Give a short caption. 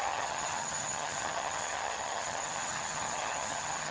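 A BAC Lightning F.6's single running Rolls-Royce Avon turbojet, running steadily on the ground without afterburner: an even jet roar with a constant high whine over it.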